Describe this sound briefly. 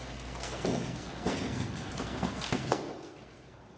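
Rattan sword blows striking shields and armour: two flurries of sharp knocks that echo in a large hard-floored hall.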